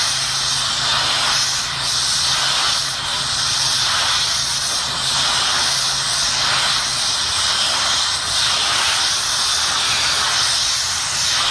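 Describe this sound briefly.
Multiplaz 3500 water-fed plasma torch hissing steadily as it heats a cast-iron casting and melts brass rod for braze welding, with a low steady hum underneath.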